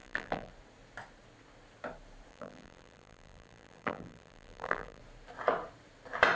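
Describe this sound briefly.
Kitchen knife slicing bitter melon on a wooden cutting board.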